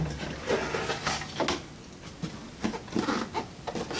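Plastic clicking, knocking and rustling as packing clips and a clear plastic packing piece are worked loose and pulled out from inside a 3D printer's enclosure. There is a sharp click at the start, then scattered knocks, growing busier near the end.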